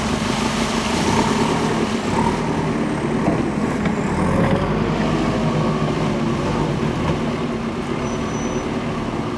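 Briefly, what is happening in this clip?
Heavy truck engines running steadily on a slushy street, with people talking.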